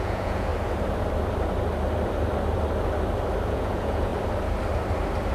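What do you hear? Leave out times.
A steady low rumbling background noise, even and unbroken, with no distinct eating sounds standing out above it.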